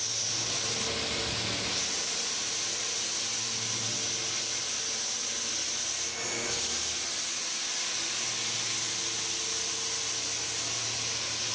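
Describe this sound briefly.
Drum floor sander running and sanding a guatambu wood floor back to bare wood: a steady motor hum under the grinding of the abrasive on the boards.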